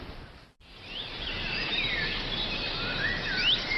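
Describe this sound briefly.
Wild birds calling, a dense stream of short, quick chirps, over a steady hiss.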